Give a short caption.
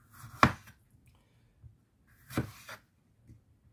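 Chef's knife slicing a red bell pepper on a wooden cutting board, each cut ending in a sharp knock of the blade on the board.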